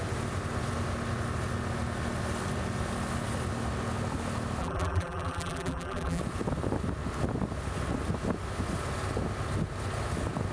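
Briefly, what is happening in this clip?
Boat engine running steadily, a low hum under heavy wind noise buffeting the microphone.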